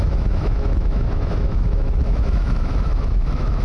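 Wind buffeting the microphone on a moving SYM Husky 150 scooter, with its single-cylinder 150cc engine running steadily underneath the loud low rush.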